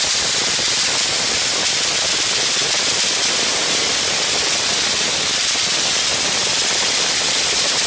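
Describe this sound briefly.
Abrasive blast nozzle running continuously: a loud, steady hiss of compressed air and blasting grit.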